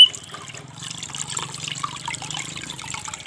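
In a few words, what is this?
thrush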